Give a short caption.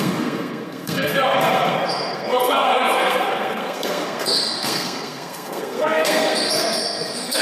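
Basketball bouncing on a wooden sports-hall floor, sharp impacts echoing in the large hall, with players' voices calling out in between.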